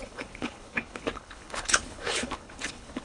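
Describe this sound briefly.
Close-up biting and chewing of crispy roasted pork belly (liempo), its hard, crackling skin giving many sharp, irregular crunches.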